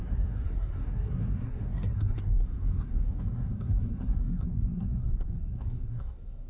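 Low road rumble inside a slow-moving car, with a car turn-signal indicator ticking steadily at about three clicks a second from about two seconds in. Both drop away suddenly near the end.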